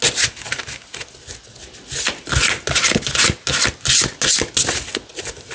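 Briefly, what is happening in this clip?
A deck of oracle cards being shuffled by hand.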